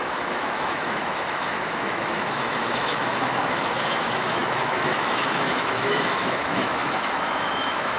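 Vintage tram rolling along street tracks, a steady running rumble of wheels on rail, with a few high-pitched wheel squeals in the middle.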